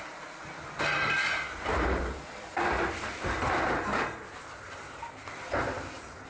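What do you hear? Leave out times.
Dish-pit clatter in a commercial kitchen: a plastic dish rack and a hood-type dishwasher banging against stainless steel.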